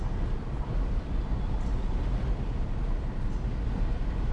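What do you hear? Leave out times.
Steady driving noise inside a Volkswagen car's cabin at highway speed: a deep, even rumble of tyres on the road and the engine, with no changes.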